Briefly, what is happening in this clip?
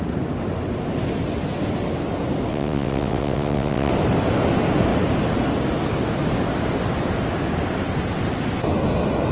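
Ocean surf breaking and washing up on a sandy beach: a steady rush of waves that changes abruptly several times between shots.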